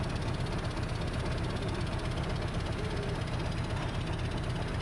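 Steady interior noise inside a carriage of a Siemens C651 MRT train: a constant low hum under a dense hiss.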